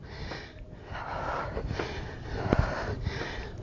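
A woman breathing hard from exertion, about five noisy breaths in and out at an even pace.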